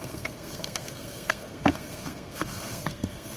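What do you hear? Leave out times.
Hands handling and rubbing a raw, seasoned whole chicken on a woven bamboo tray: scattered light clicks, taps and rustles, in small clusters, over a low steady background.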